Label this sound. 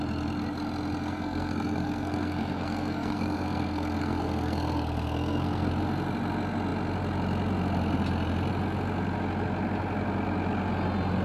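tractor engine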